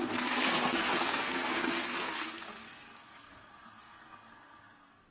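Toilet flushing: a loud rush of water that starts suddenly, holds for about three seconds, then fades away over the next few seconds.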